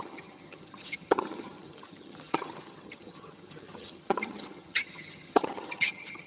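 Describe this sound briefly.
Tennis rally on a hard court.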